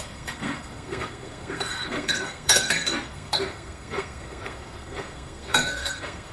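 A small metal utensil clinking and scraping against a plate, with several ringing clinks about one and a half to two and a half seconds in and another about five and a half seconds in, among softer clicks of chips being handled.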